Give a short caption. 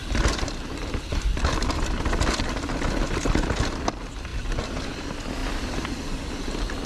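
Mountain bike descending a rough dirt trail: tyres running over dirt and rocks with frequent knocks and rattles from the bike over bumps.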